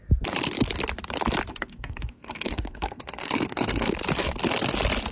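Crinkly plastic food wrappers being handled and crushed: loud, dense crackling with many sharp clicks that starts about half a second in and stops near the end.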